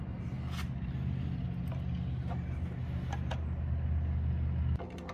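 A steady low mechanical hum that stops abruptly about four and a half seconds in, with a few light clicks and taps over it.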